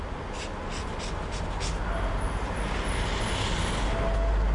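Felt-tip marker drawing a curved line on paper, a faint scratchy rubbing in short strokes, over a low steady rumble that grows louder near the end.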